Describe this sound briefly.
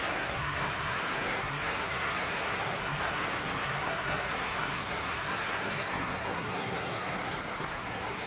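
CNG compressor unit running steadily at full noise, a constant low machine hum with a dense mechanical din over it.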